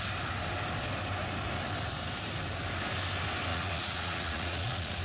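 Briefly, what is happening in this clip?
AMX A-11 jets' Rolls-Royce Spey turbofans running on the ground: a constant, even jet rumble with a steady high whine over it.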